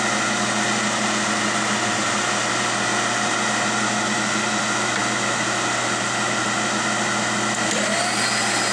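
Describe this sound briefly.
Enco X6320A milling machine running with a steady mechanical hum and whine.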